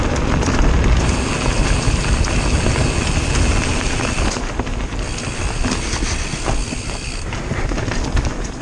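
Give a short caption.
Mountain bike ridden fast down a dirt forest trail: a continuous rough rumble of tyres over dirt and roots, with rattling and many sharp knocks from the bike over bumps.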